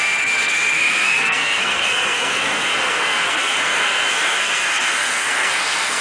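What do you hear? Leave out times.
F-35B jet engine running with a steady high whine over a rushing roar.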